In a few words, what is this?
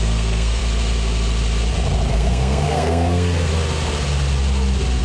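car engine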